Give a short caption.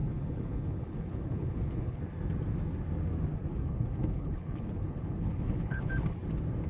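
Cabin noise of a Kia Bongo 3 truck pulling in sixth gear up a slight incline: a steady low engine drone with road noise.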